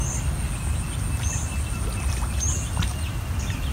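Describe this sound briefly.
Outdoor pond-side ambience.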